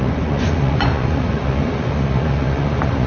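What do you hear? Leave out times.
Kitchen knife dicing an onion on a plastic cutting board.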